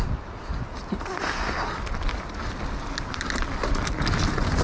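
Mountain bike on Michelin DH34 downhill tyres rolling fast down a dry dirt trail: tyre noise on loose dirt and leaves with frequent sharp clicks and rattles from the bike. A low rumble grows louder near the end as the speed rises.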